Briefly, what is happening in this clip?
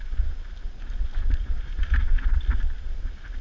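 Mountain bike riding over a rough dirt and rock trail: a steady wind rumble on the camera microphone with frequent knocks and rattles as the bike jolts over roots and rocks, a few of them hard hits.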